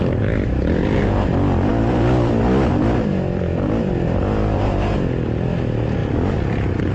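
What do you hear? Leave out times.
Racing ATV engine running hard under load from on board, revs rising and falling with throttle and gear changes, with scattered knocks and rattles from the machine over rough ground.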